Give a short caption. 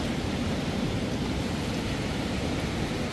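Fast-flowing river rushing steadily over rapids, an even roar with no breaks.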